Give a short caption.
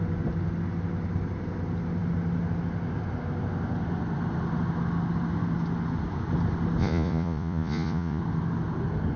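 Hitachi 350 Series 7 tracked excavator's diesel engine running steadily under hydraulic load as the machine lifts its boom and swings a bucket of gravel.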